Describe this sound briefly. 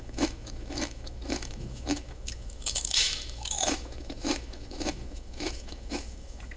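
Close-miked eating of deep-fried prawn crackers: crisp crunching bites and chewing.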